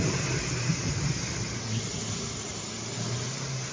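Nissan Patrol Y61's ZD30 turbo-diesel engine running steadily as the lifted 4x4 drives through an icy mud hole, a low drone that eases a little mid-way and picks up again near the end.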